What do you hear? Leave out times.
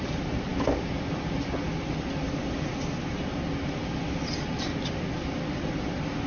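Light clinks and clicks of metal lids and screw rings being put on glass mason jars.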